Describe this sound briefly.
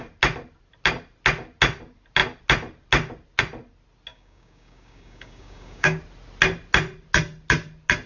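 Brass-headed hammer tapping a steel pin punch, driving the trigger-housing pins of a Timney trigger into a Browning X-Bolt receiver.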